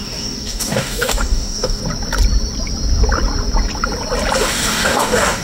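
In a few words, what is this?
water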